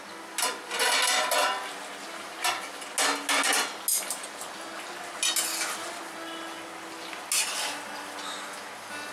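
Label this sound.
spatula stirring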